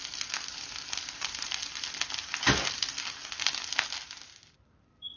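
Egg frying in hot oil in a pan, sizzling with many small crackling pops. The sizzle fades out a little over two-thirds of the way in, and a brief faint high tone follows.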